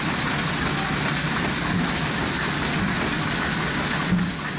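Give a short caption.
Web printing press running: a loud, steady machine noise of rollers and paper web in motion, broken by a few sharp knocks.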